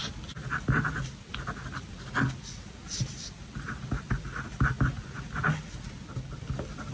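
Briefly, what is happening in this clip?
Pen writing on paper: soft scratchy strokes in short runs, with scattered sharp taps and clicks of stationery being handled.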